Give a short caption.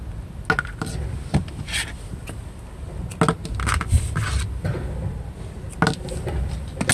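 Scissors snipping through thin earphone cable: a few sharp snips spread out, with soft rustling of the cable being handled between them.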